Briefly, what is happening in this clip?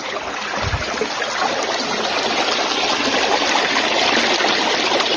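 Shallow stream water running and trickling over rocks, growing gradually louder.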